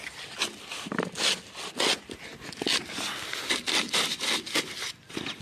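Flat plastic lay-flat irrigation hose being unrolled and pulled over the end of a rusty metal pipe: irregular scraping, rubbing and crinkling of the hose, in short uneven strokes.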